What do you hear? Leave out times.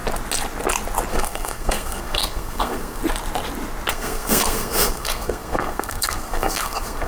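Close-miked chewing and biting of a Krispy Kreme chocolate doughnut topped with cream and chocolate pieces.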